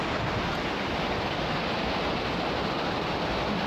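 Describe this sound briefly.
Rushing water.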